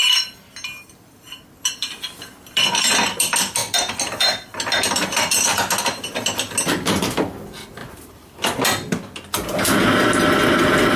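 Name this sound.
honing machine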